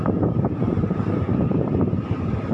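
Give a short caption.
Diesel passenger train pulling away and gathering speed.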